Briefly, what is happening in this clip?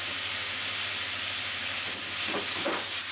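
Pork, carrot and green pepper stir-frying in a frying pan: steady sizzling.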